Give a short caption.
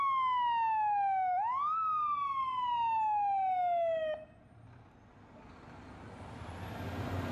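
Fire engine siren. First come a few short whoops, each jumping up and sliding down in pitch; they stop abruptly.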